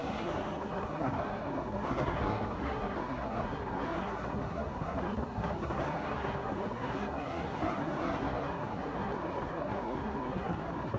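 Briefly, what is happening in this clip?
Continuous stream of cars and pickup trucks driving past on a wet road, tyres hissing on the wet surface, with car horns tooting several times.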